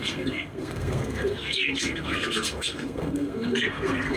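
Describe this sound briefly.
A flock of pigeons and doves cooing continuously, with frequent short, sharp higher sounds over the coos.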